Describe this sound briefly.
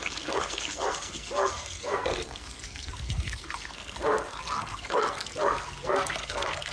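Water pouring and trickling.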